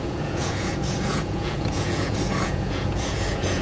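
Pencil scratching faintly across thick dot-grid notebook paper in a series of short strokes, drawing small rectangular boxes.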